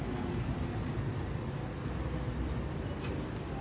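Street traffic with a bus engine running close by: a steady low rumble.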